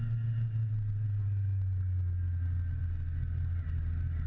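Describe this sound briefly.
The ridden motorcycle's engine running steadily at low speed, its pitch rising and falling gently several times as the revs change through the turns.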